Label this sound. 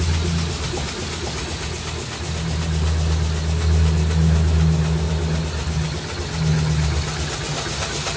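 sieve shaker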